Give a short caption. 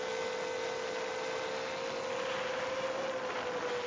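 Motors and 7-inch propellers of a GEPRC Elegant FPV quadcopter whining in flight, heard from a camera mounted on the drone, with a rushing haze of wind and propwash over the microphone.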